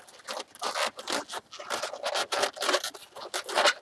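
Inflated latex modelling balloons squeaking and rubbing against each other as they are squeezed and twisted by hand, in quick, irregular strokes.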